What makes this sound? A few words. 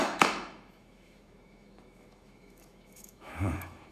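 clink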